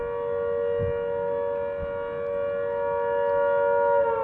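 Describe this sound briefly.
Harland & Wolff shipyard siren sounding a loud, steady chord.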